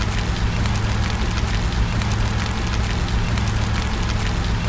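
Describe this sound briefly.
Steady rain: many individual drops ticking through a continuous hiss, over a constant low rumble, with no thunder.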